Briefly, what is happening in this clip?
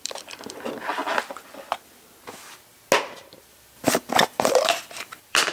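Black plastic knobs being handled and set down one by one on a paper-covered worktable: a run of separate sharp clicks and knocks, with short stretches of soft rustling and scraping between them.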